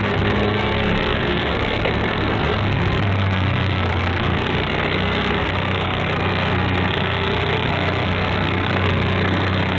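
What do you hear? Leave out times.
A vintage flat-track racing motorcycle's engine, heard loud and close from a camera mounted on the bike, running hard around the dirt oval with its note stepping up and down as the throttle is worked through the turns, over a steady rush of wind noise.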